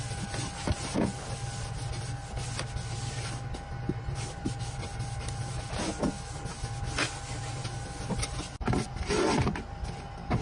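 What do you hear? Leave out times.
Plastic pump bottles, a wet-wipes pack and small cardboard boxes being handled and set down on a wooden shelf: a steady scatter of taps, knocks and short packaging rustles, some clicks sharper and louder than others.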